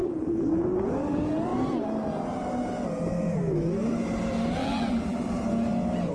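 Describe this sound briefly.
The brushless motors and propellers of an FPV quadcopter in flight, fitted with iFlight Xing 2306 2450kv motors.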